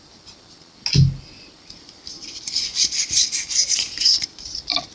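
Pokémon trading cards being handled: a thump about a second in, then a couple of seconds of crisp, papery card-on-card rustling as a stack of cards is slid and shuffled between the hands, ending in a sharp click near the end.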